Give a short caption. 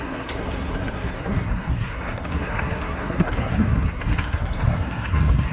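Mountain bike rolling along a dirt trail: tyre crunch with frequent small clicks and rattles from the bike over the rough surface, and wind buffeting the microphone as a heavy low rumble.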